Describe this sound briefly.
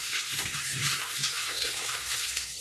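Mustard seeds, urad dal and chana dal sizzling in hot oil in a kadai during tempering, with scattered pops as the seeds splutter.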